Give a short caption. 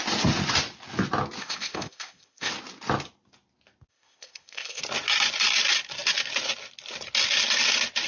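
Small plastic beads clicking and rattling in short, scattered bursts as they are picked up and dropped into the compartments of a plastic bead organizer box.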